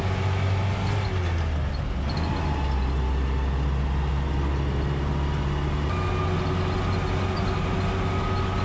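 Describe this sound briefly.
1981 Land Rover Series 3 Lightweight heard from inside its cab while driving: a steady engine and drivetrain drone with held whining tones.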